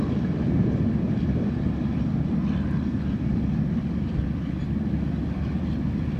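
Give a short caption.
Steady low drone of a boat engine.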